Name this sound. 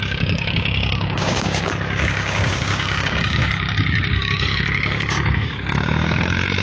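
engine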